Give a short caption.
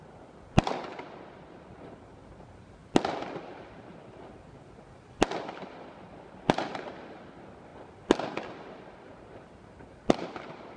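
Distant aerial fireworks bursting.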